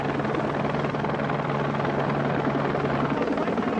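Helicopter approaching, its rotor chop growing slowly louder, over a low steady hum that stops about three seconds in.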